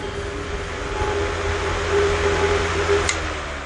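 A steady hissing drone with a low hum and one held mid-pitched tone, broken by a single sharp click about three seconds in, then fading away as the track ends.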